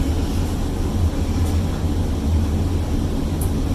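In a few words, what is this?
voice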